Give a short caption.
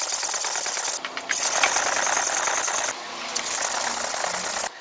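The steel blade of a 30 cm Tojiro Swedish-steel warikomi gyuto being ground by hand, back and forth on a wet whetstone. It is a continuous gritty scraping in four long runs.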